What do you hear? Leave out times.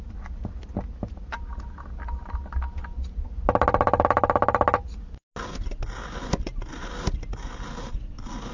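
Close-miked kinetic sand being scraped and cut with metal tools: gritty scraping and fine crackling of the sand.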